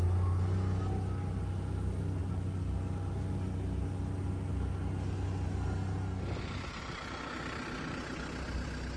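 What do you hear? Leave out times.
Side-by-side utility vehicle's engine running while driving through snow, heard from inside the cab.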